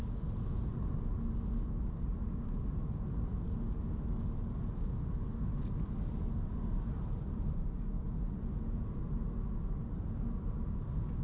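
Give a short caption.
2009 Audi S5's 4.2-litre V8 and tyres on a wet road, heard from inside the cabin: a steady low rumble at cruising speed.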